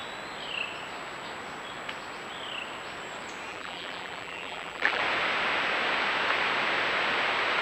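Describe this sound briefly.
A few short, falling bird chirps and light rustling and ticking in leaf litter over a faint hiss.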